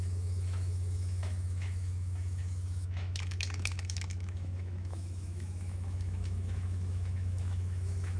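A steady low hum throughout, with a short hiss from an aerosol spray-paint can about three seconds in, lasting under two seconds, and a few light clicks.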